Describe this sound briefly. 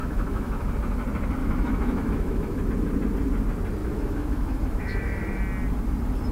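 Outdoor ambience: a steady low rumble.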